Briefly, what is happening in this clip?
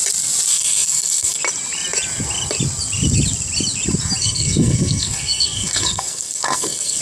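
Chopped small onions and green chillies sizzling in hot oil in a clay pot, with a steady hiss. A metal spoon stirs them, making repeated sharp scrapes and clicks against the pot.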